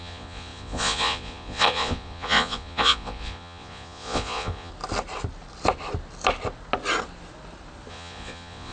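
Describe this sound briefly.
Kitchen knife slicing an onion on a wooden cutting board.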